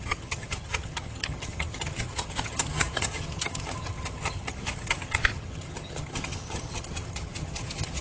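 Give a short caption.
A large knife shaving and trimming a thin wooden stick.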